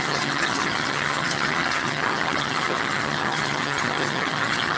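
Hot frying oil bubbling and sizzling hard around a whole turkey just lowered into an electric turkey fryer, a steady crackling fizz: the moisture on the bird is boiling off as steam.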